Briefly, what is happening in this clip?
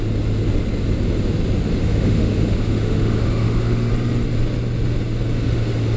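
Air-cooled inline-four engine of a 1980 Yamaha XS1100 Special running steadily while the motorcycle cruises under way, with rushing wind noise.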